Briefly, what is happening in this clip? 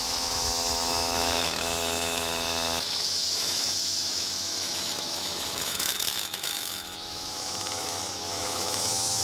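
String trimmer running continuously, its pitch rising and falling as it is throttled, with the spinning line whipping through grass.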